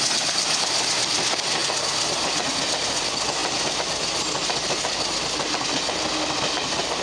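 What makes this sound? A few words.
train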